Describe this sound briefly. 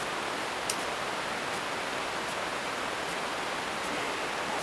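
Steady, even hiss of recording noise from a low-quality microphone, with a couple of faint clicks.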